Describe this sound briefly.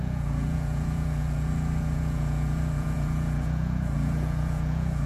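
Small Briggs & Stratton gasoline engine of a mini excavator running at a steady speed as the boom and bucket are worked.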